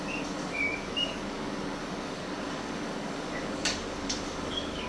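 A camera on a tripod being handled: a few sharp clicks about four seconds in and again near the end, with short high squeaks earlier. A steady room hum runs underneath.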